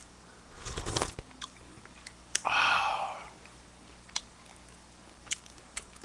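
Spicy udon broth slurped from a spoon and eaten close to a microphone: faint lip smacks and wet mouth clicks, with one longer slurp about three seconds in.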